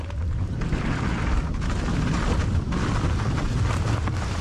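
Mountain bike riding fast down a rough dirt trail: heavy wind buffeting on the camera microphone over the steady rattle and crunch of tyres and the bike on the ground.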